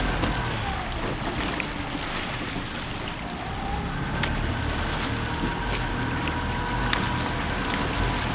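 A coaching launch's outboard motor running steadily, with wind on the microphone and a couple of faint clicks a few seconds apart.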